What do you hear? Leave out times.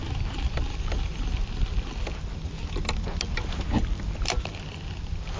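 Baitcasting reel, rod and lure being handled: a few sharp clicks.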